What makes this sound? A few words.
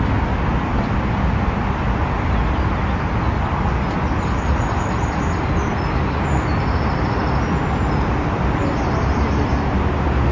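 background noise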